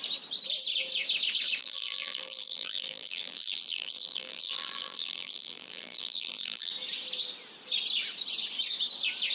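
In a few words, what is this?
songbird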